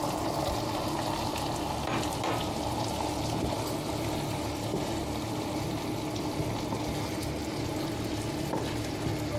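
Okra and tomato sauce simmering in a frying pan while raw shrimp are stirred in with a wooden spoon, over a faint steady hum. Two sharp knocks about two seconds in and a lighter one near the end.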